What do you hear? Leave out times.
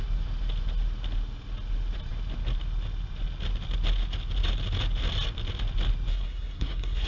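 Touring motorcycle's engine running at road speed, recorded from a camera on the bike, with wind buffeting the microphone throughout.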